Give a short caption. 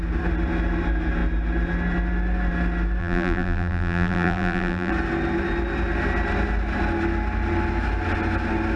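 Four-cylinder engine of an Austin-Healey Sprite/MG Midget race car pulling hard at high revs, heard from the open cockpit.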